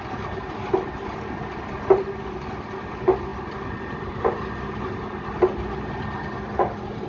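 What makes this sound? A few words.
footsteps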